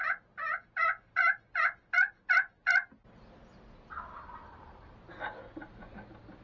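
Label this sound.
turkey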